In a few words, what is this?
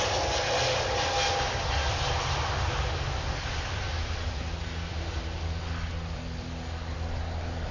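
jet engine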